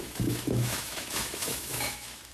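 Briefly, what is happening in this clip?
Cardboard laptop box being handled and opened on a wooden table, with crinkling plastic shrink-wrap.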